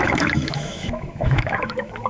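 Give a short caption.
Scuba regulator exhaust heard underwater.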